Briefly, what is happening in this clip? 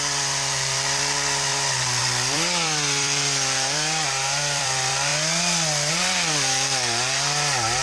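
Stihl two-stroke chainsaw cutting into an ash trunk, its engine note wavering as the chain loads up in the wood.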